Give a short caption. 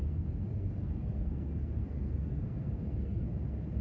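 Steady low rumble of a car driving through a road tunnel, with tyre and engine noise heard from inside the cabin.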